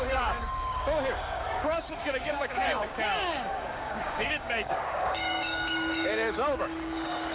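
Several voices calling out over one another, with a steady held tone joining in for the last two or three seconds.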